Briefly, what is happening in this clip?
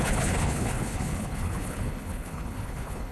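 An NJ Transit train of Bombardier MultiLevel coaches, pushed by an ALP-46 electric locomotive, passing through the station without stopping. The rumble of its wheels on the rails.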